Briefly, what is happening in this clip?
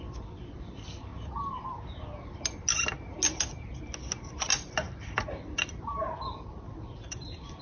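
Sharp metal clinks and knocks from a Vespa LX front shock absorber, its mounting plate and the fork being handled and fitted together.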